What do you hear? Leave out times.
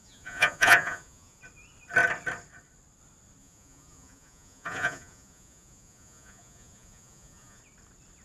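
Zebra doves cooing.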